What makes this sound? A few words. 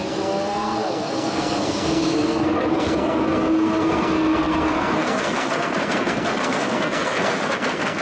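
freight train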